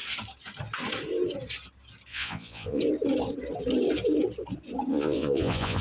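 Tournament pigeons cooing in a wooden loft nest box, repeated low throaty coos, with a short burst of wing-flapping clatter near the end.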